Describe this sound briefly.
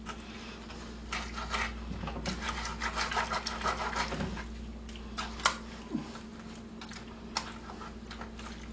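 Metal knife and utensil scraping and clinking against a glass baking dish while carving a cooked whole chicken, with a few sharp clinks and two longer stretches of scraping, over a steady low hum.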